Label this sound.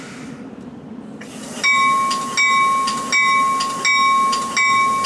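train horn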